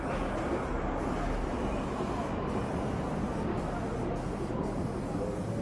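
Aerosol spray-paint can hissing in repeated bursts as paint is sprayed onto a mural wall, over a steady rumble of traffic.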